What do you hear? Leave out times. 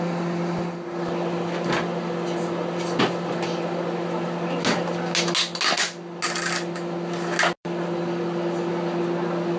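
A steady electrical hum from a kitchen appliance.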